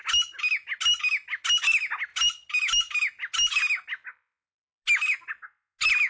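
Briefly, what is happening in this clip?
Grey francolin calling.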